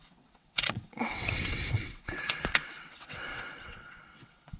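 A few light metallic clicks and scrapes as a nut is worked by fingertips onto a brake booster mounting stud, with a man's effortful breathing through the nose.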